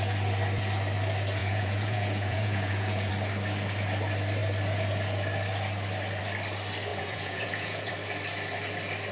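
Water splashing and trickling steadily from a pipe outlet into a gravel-bottomed filter tank, over a steady low hum.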